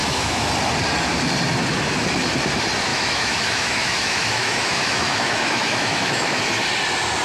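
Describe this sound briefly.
WAP7i electric locomotive sounding its horn in two blasts on approach.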